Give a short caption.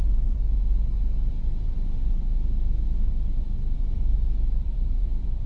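Hurricane surf and storm-surge water rushing and foaming around beach-house pilings and through a flooded space under a house, a loud even wash with a few sharp knocks.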